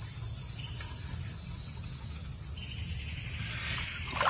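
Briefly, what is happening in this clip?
Steady high-pitched drone of insects, several thin tones held together, over a low even rumble.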